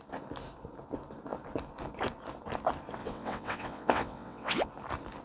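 A person chewing a mouthful of tuna sashimi on sushi rice, with many irregular wet clicks and smacks of the mouth, picked up by a lapel microphone close to the mouth.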